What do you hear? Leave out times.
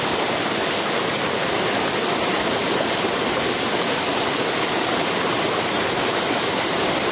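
Steady rushing of running water from a forest stream, an even unbroken hiss with no distinct events.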